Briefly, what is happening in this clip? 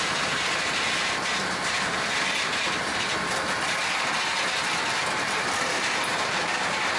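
Freight train cars rolling past at close range: a steady rumble and rattle of steel wheels on the rails.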